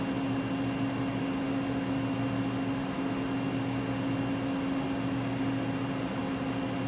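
Steady machine hum: a constant low drone with a thin high-pitched whine over a bed of hiss.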